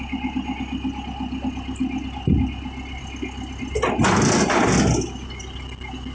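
Belarus MTZ-80 tractor's diesel engine running steadily, with a loud rushing hiss that bursts in about three and a half seconds in and lasts about a second.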